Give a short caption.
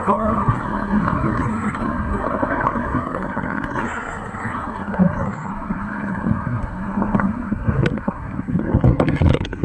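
Muffled underwater noise picked up by a camera under the sea: a steady low hum, with many clicks and knocks and faint short high chirps.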